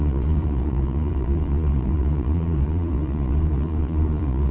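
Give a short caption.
Steady rumble in the cabin of a Boeing 737-900ER taxiing, its CFM56-7B jet engines running at taxi power, with a faint steady whine above the rumble.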